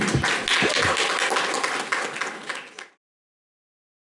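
Audience applause, dying away and cut off abruptly about three seconds in.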